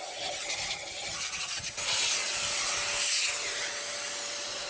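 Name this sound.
vacuum cleaner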